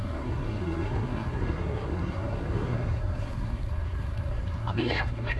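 Inside a semi-truck cab while driving: a steady, low rumble of the truck's engine and road noise.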